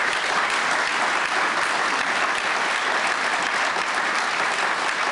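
An audience applauding, a dense and steady clapping.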